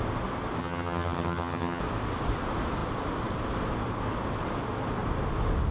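Boat engines running steadily over the rush of water, with wind on the microphone; the level rises slightly near the end.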